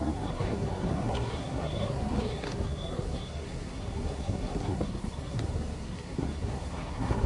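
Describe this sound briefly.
Wind rushing over the microphone outdoors, a steady low rumble with scattered faint clicks.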